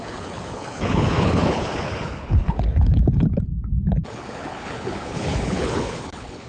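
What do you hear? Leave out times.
Sea waves washing on the shore under a steady wind.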